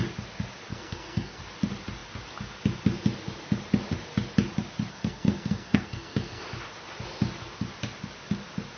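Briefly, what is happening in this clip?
Hands patting and pressing a ball of dough flat against a countertop, spreading it into a thin sheet.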